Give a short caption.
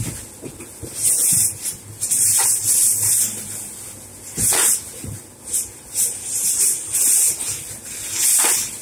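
Clear plastic bag crinkling and rustling in bursts as it is gathered and pulled off a doll.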